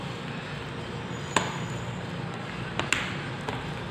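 A few sharp taps and knocks as a bubble-wrapped phone LCD screen and a phone body are handled and set down on the work surface: one about one and a half seconds in, and a couple close together around three seconds. A steady low hum runs underneath.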